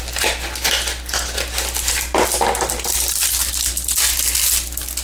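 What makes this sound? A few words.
plastic wrapper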